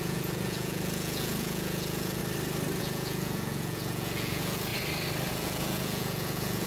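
Motorbike engine running steadily under way, heard from the moving bike that carries the recorder, as a loud, even low hum.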